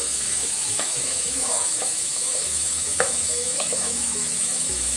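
Beef chunks and diced bacon sizzling steadily as they fry in a pressure cooker, stirred with a spoon that knocks against the pot a few times, most sharply about three seconds in.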